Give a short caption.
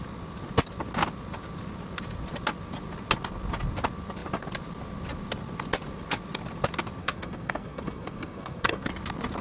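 Irregular plastic clicks and knocks of pliers working the stiff retaining clips of a 2012 Chevy Silverado 2500's plastic grille until it comes free. A steady shop hum runs underneath.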